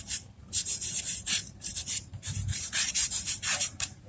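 Chalk scratching across a hard surface as a word is written: a run of short, irregular strokes with brief pauses between them.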